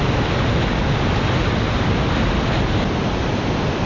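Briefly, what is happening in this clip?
Whitewater rapids on a large river: a loud, steady rush of churning water, heavy in the low end, with no breaks.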